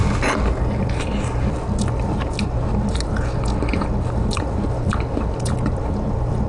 Sound effects > Human sounds and actions
FOODEat-Blue Snowball Microphone Apple, Bite, Chewing Nicholas Judy TDC
Biting into an apple and chewing.
Blue-Snowball, human, foley